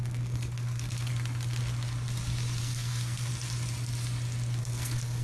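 Protective plastic film being peeled off the tempered-glass side panel of a Thermaltake View 31 PC case, crackling and crinkling with scattered sharp ticks. A steady low hum runs underneath.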